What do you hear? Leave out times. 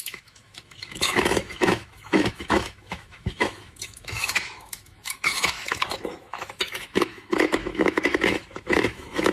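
Hard ice being bitten and chewed, a run of sharp crunches in quick succession.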